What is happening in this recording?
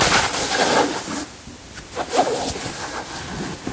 bed sheets moving hitting scratching
Some sounds of bed sheets recorded with a Roland R-26.